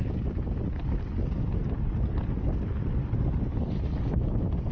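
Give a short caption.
Mountain bike rolling down a forest trail: steady rumble of tyres over dirt and roots with wind on the microphone.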